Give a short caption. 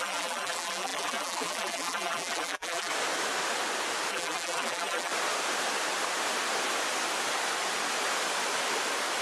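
Falling water of the Gedmyshkh waterfall, many thin streams dropping from a cliff and splashing down over rocks, making a steady rushing hiss.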